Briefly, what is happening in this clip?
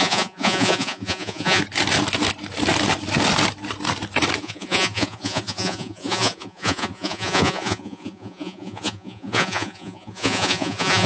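Tissue wrapping paper rustling and crinkling in irregular bursts as a pair of new sneakers is unwrapped from it and handled.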